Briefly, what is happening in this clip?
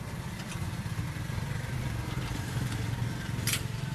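Small 70 cc motorbike engine running at low road speed while towing a loaded trailer, a steady pulsing note.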